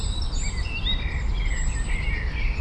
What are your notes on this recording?
08:30 Berlin, Königsheide, Teich, (remote microphone: AOM 5024HDR/ IQAudio/ RasPi Zero/ 4G modem)